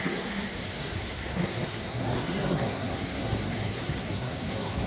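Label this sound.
rain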